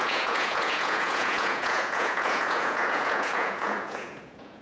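A small audience applauding, a dense patter of hand claps that dies away about four seconds in.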